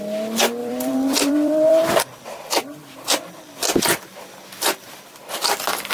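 Thick glossy slime being squeezed: air pressed out through it makes a squeaky whine that climbs slowly in pitch and ends in a loud pop a little over one and a half seconds in. After that come a string of sharp, wet pops and clicks as fingers poke and squish the slime.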